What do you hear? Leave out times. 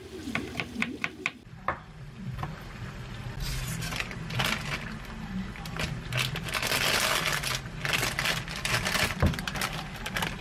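Chef's knife chopping a cucumber on a wooden cutting board.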